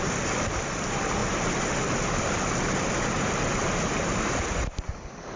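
Shallow stream rushing over rocks close to the microphone, a loud steady wash of water. It cuts off suddenly near the end, leaving silence.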